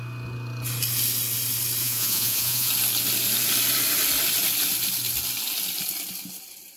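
Newly installed InSinkErator garbage disposal on its first test run, its motor running with a steady hum through an open drain with no splash guard. Tap water pours into the drain from about half a second in. The motor shuts off about five and a half seconds in, and the water stops near the end.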